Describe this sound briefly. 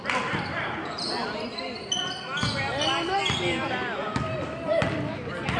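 Basketball game on a hardwood gym floor: the ball bouncing repeatedly as it is dribbled, with sharp footfalls and indistinct shouting from players and spectators, all echoing in a large hall.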